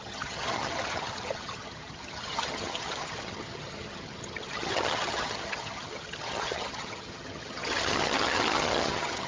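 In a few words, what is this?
waves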